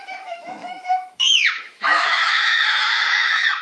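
A young woman's long held yell, wavering in pitch. About one and a half seconds in it breaks into a short high cry that falls in pitch, then a loud, harsh scream for the last second and a half.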